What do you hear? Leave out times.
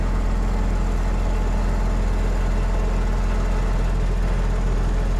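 Tractor diesel engine running at a steady, even speed.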